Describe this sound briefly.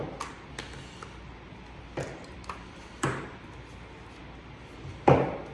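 Plastic plumbing fittings and a reinforced plastic hose being handled and hand-threaded together: a series of short clicks and knocks.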